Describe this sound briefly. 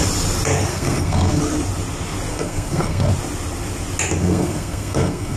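Tomato-chilli gravy sizzling and bubbling in a pan over a high gas flame while a metal spoon stirs it, with scattered light clinks of the spoon against the pan. The hiss is louder early on and fades.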